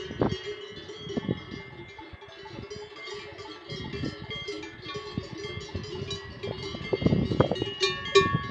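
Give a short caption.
Several cowbells on grazing cows clanking and ringing irregularly, bells of different pitches overlapping as the animals move and feed.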